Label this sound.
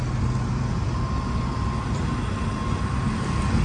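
vehicle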